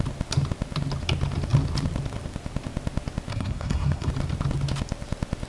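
Typing on a computer keyboard: a quick, irregular run of key clicks as a command is typed.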